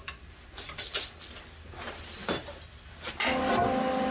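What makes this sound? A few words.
belt sander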